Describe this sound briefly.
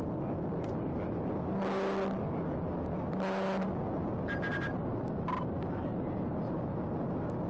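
Steady road, tyre and engine noise inside a patrol car driving at highway speed in a pursuit.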